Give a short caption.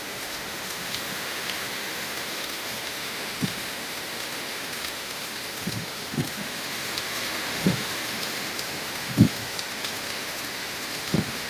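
Heavy rain falling on a wet street and pavement ahead of a hurricane, a steady hiss of rain. A few dull thumps are scattered through it.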